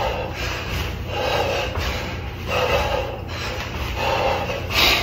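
A man breathing hard during jumping lunges, a forceful breath about once half a second in time with the jumps.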